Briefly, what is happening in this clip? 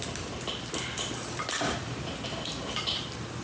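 Snow crab legs being cracked and pulled apart by hand: a run of faint shell cracks and wet squishes.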